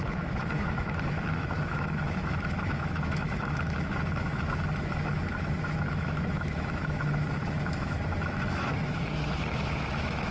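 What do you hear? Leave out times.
Tecnam P2002 Sierra's Rotax 912 flat-four engine and propeller droning, heard inside the cockpit.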